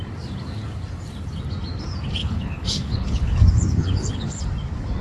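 Several small birds chirping in short, scattered calls, over a steady low rumble that swells briefly about three and a half seconds in.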